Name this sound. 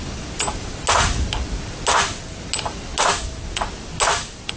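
hammer strikes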